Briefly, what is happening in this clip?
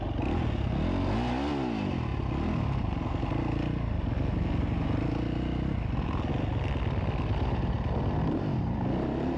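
KTM 350 SX-F motocross bike's single-cylinder four-stroke engine, ridden hard: it revs up and drops back again and again as the rider twists the throttle and shifts through the gears, heard close up from a helmet camera.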